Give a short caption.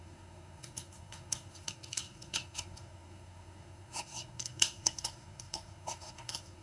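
Scissors snipping through a 0.35 mm carbon-fibre sheet to cut reed-valve petals: runs of quick, crisp snips with short pauses between them.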